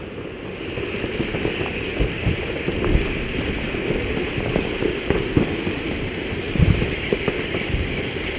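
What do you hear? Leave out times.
Klasek 1500 g colour fountain firework spraying sparks.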